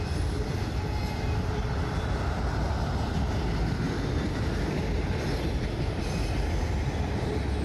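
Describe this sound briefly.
Freight train of autorack cars rolling past close by, a loud steady rumble of steel wheels on the rails, with high-pitched wheel squeal coming and going.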